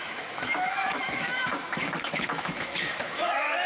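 Table tennis rally: the ball clicks sharply off the bats and the table in quick succession, a few strikes a second, over hall crowd noise.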